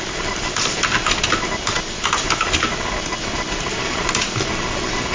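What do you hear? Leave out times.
Typing on a computer keyboard: short clusters of a few keystrokes at a time, with pauses between them.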